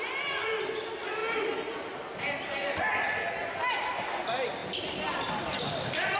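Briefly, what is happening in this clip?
Basketball dribbled and bouncing on a hardwood gym floor during play, amid overlapping shouts and chatter from players and spectators, echoing in a large gym.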